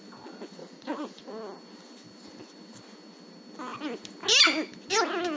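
Chihuahua puppy's small, high-pitched voice: two faint yips about a second in, then two louder, sharp barks near the end, the first the loudest. They are an agitated puppy's first attempts at barking while being teased.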